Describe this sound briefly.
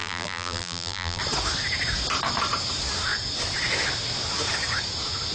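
Crickets chirring steadily in a night-time ambience.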